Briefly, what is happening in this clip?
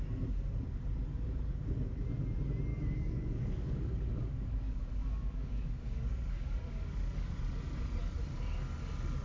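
Steady low rumble of a car engine at idle, heard from inside the cabin while the car creeps along slowly.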